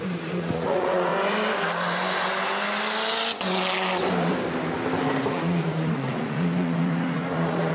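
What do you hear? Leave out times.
Lancia Delta HF Integrale EVO Proto's turbocharged 2.0-litre four-cylinder engine driven hard on track, revs climbing and dropping again and again through quick sequential-gearbox shifts.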